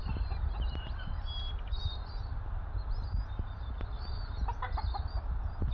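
Black Copper Marans rooster giving a few short low clucks about four and a half seconds in, over many small high chirps of wild birds and a steady low rumble.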